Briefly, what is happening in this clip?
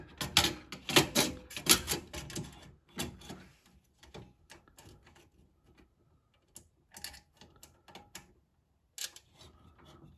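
Hard drive and small mounting screws being handled in a steel PC case drive bay.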